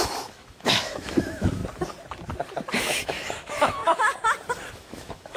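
A man's voice making wordless, breathy vocal noises in short bursts, then a warbling "ha ha ha" cry about three and a half to four and a half seconds in.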